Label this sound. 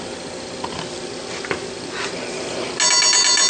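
bell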